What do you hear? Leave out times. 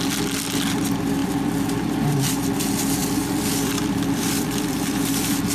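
Clear plastic zip-top bag crinkling a few times as frozen ground beef balls are handled and taken out of it, over a steady low machine hum.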